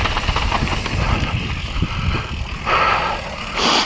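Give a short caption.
YT Capra enduro mountain bike running fast down a dirt trail: the tyres rumble over the ground, and the bike knocks and rattles unevenly over bumps and roots.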